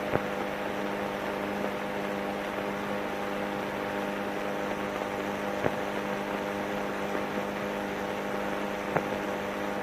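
Steady hum and hiss of a worn early-talkie soundtrack, with three faint clicks of crackle and no voices.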